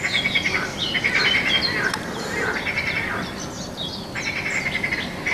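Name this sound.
birds and frogs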